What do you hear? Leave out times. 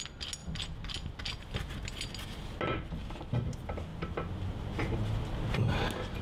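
Metal hand tools clinking and knocking against the front upper control arm and ball joint of a Honda Civic inside the wheel arch.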